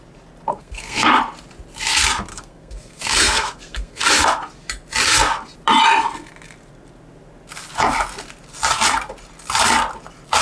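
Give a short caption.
Kitchen knife slicing a Korean green onion (daepa) on a wooden cutting board.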